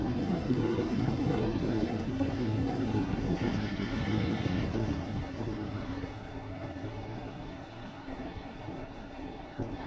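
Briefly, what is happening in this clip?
JR West 205 series electric train running on the line, heard from inside the front car.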